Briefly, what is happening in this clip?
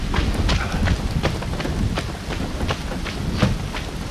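Running footsteps.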